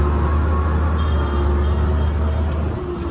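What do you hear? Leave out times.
Combine harvester's diesel engine running steadily as it is driven along a road.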